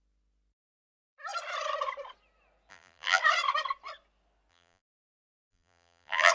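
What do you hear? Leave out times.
Animal calls: four short separate calls.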